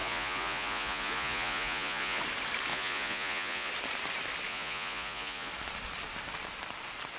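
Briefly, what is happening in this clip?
Light rain falling.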